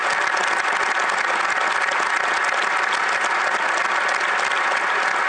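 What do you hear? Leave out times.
A large crowd applauding in a sustained ovation, many hands clapping densely and steadily at an even level.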